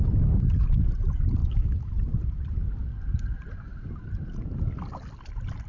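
Wind buffeting the microphone as a low rumble, strongest in the first two seconds and then dying down.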